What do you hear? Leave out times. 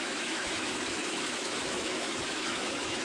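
Ride-on miniature railway train hauled by a battery-electric BR class 20 model locomotive, running along the track with a steady rumble and rattle of wheels on rail. It opens with a brief horn toot.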